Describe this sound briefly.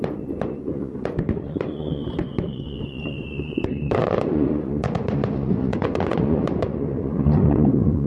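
Fireworks display: a rapid, continuous run of crackling and popping shell bursts.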